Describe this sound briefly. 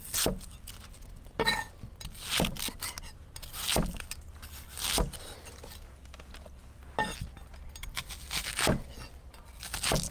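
Cooking utensils knocking and clinking during food preparation.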